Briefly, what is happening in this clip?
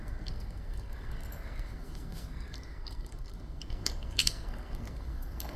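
Fingers squeezing and stuffing chopped green chilli into a raw squid tube, making soft wet squishes and small clicks over a steady low hum.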